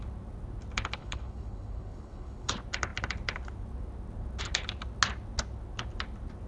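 Computer keyboard keystrokes in short, irregular runs of clicks, with pauses between them. A steady low hum sits underneath.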